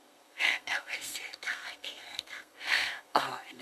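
A person whispering, starting about half a second in, with a brief stretch of low voiced speech near the end.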